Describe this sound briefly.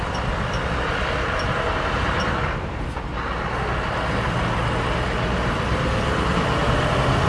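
Scania V8 truck driving slowly past, its engine sound building as it approaches and fading as it pulls away.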